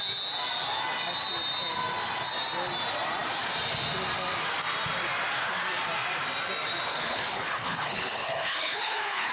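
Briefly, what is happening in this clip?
Steady din of a crowded, echoing sports hall: many overlapping voices, with volleyballs being hit and bouncing on the court floors.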